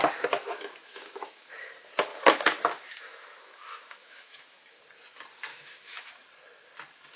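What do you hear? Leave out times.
Hands handling a hardcover cardboard CD album case on a wooden table: scattered taps, knocks and rustles as it is set down, its cover opened and the CD tray inside handled.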